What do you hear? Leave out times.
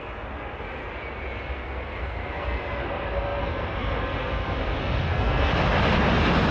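Airbus A380 on landing approach.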